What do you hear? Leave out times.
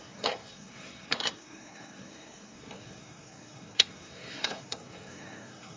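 Scattered metal clinks and taps of hand tools being handled on pavement: long-reach needle-nose pliers picked up and brought to the drum brake hardware.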